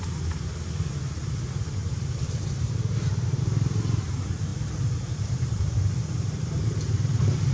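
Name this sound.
vehicle engine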